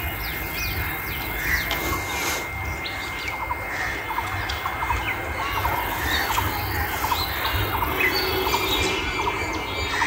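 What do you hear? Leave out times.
Small birds chirping and calling, many short notes overlapping.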